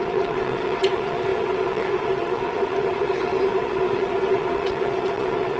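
A steady hum of several held tones at once, unchanging, with a few faint light clicks.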